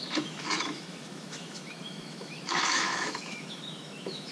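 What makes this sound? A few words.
carabiner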